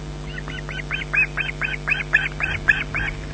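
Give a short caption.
Ospreys calling at the nest.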